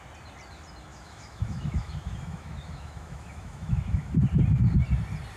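Wind buffeting the microphone in irregular low rumbling gusts, strongest about four to five seconds in, over songbirds chirping, with a bird repeating short high chirps in the first second.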